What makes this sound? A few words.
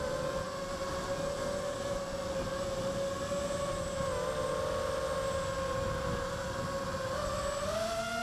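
quadcopter motors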